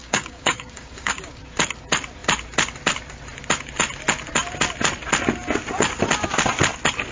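An HPA-powered airsoft rifle (Echo1 SR16 with a Wolverine SMP drop-in kit) firing about twenty sharp shots in quick semi-automatic strings, roughly three a second, with brief pauses between strings.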